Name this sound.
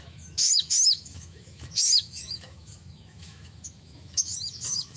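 sunbird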